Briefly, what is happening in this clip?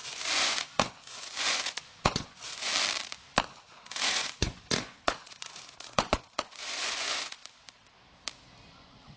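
Consumer aerial fireworks going off in quick succession: sharp bangs of launches and bursts mixed with short stretches of crackle from the bursting stars.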